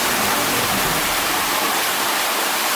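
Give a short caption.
Small waterfall cascading over rock: a steady rush of falling water.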